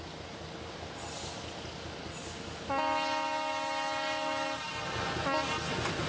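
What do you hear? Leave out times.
A ČKD Class 770 (T669) diesel-electric locomotive hauling tank wagons sounds its horn in two long blasts. The diesel engine runs between them, growing louder as the train approaches.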